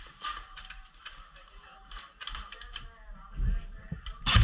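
Irregular clicks, rattles and creaks of airsoft gear and a rifle being handled close to a head-mounted camera, with two heavy thumps near the end.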